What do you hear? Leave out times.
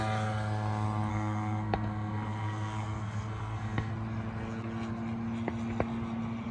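Engine and propeller of an aerobatic radio-control airplane in flight.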